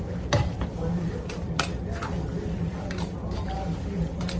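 Spatula and spoon clacking and scraping against a frying pan while rice noodles are tossed and stirred, with soft squishing of the noodles; the two sharpest clacks come about half a second and a little under two seconds in. A steady low hum runs underneath.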